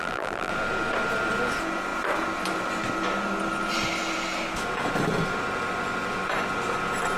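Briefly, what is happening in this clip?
Ceramic kiln shelves and clay pots knocking and clinking as they are set in place on a kiln car, a handful of sharp knocks over a steady factory hum with a high whine.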